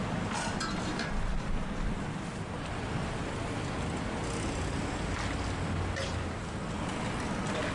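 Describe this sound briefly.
Street-food stall noise: a steady low traffic rumble.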